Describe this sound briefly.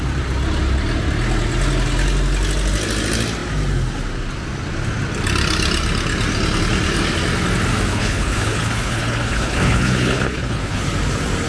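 City street traffic: a steady low rumble of passing vehicle engines and tyres, with a few brief higher bursts along the way.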